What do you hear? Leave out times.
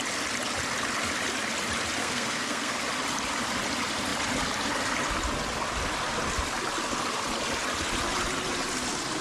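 Water of a small rocky creek running and splashing steadily over a little cascade.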